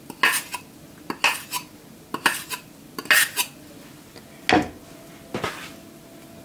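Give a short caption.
Edge of an aogami carbon-steel kitchen knife scraped across the edge of a flat plate, dulling the blade before sharpening.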